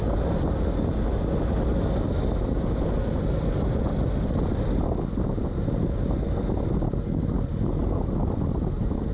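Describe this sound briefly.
Ural Gear Up sidecar motorcycle on the move, heard from beneath its chassis: a loud, steady rumble of the flat-twin engine and exhaust mixed with tyre and wind noise.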